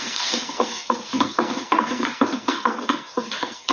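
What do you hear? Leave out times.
Wooden spatula stirring minced beef and tomato paste in a non-stick pot.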